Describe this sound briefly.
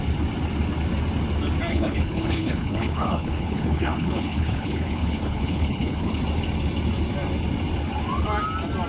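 Fire engines' diesel engines idling, a steady low rumble, with faint voices in the background.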